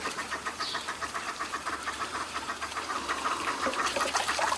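A wooden stirrer clicking rapidly and evenly against the inside of a ceramic bowl as something is stirred or beaten in it; it grows slightly louder toward the end.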